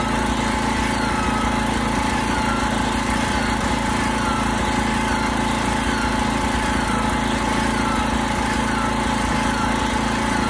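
A steady motor hum at a constant level, with a faint high chirp that repeats about every two-thirds of a second.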